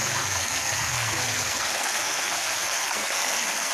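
Shallow rocky stream flowing over stones: a steady, even rush of water.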